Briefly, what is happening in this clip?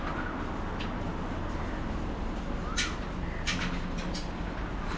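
Steady low vehicle engine rumble, with sharp knocks of plastic bread trays being handled and stacked in a lorry's cargo box.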